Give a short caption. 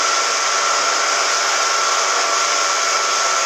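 Small motorboat running at speed: the engine holds a steady whine over a dense rush of wind and churning wake water.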